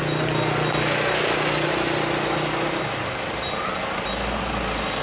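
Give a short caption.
Outdoor ambience of people talking.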